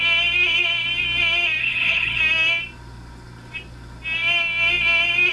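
Streamline "Time Flies" BTZ497 alarm clock sounding its alarm, an imitation of a buzzing fly. The buzz, slightly wavering in pitch, runs for about three and a half seconds, stops for over a second, then starts again.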